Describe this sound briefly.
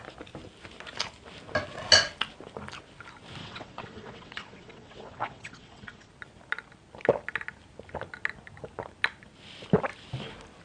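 Close-up mouth sounds of chewing and biting fried pork chop and rice eaten by hand, with many small sharp clicks and a few louder knocks.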